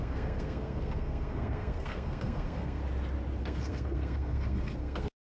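Charter boat's engine idling at sea, a steady low rumble, with a few short knocks and clicks from handling on deck. The sound cuts off abruptly a little after five seconds in.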